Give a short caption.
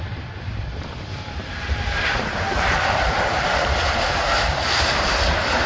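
Jet engines of a KLM Boeing 787 at take-off thrust during its take-off roll.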